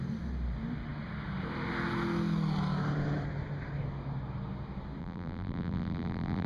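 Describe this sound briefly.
Track cars driven hard past trackside one after another, engines revving. The engine notes swell and drop in pitch as each car goes by, several times over.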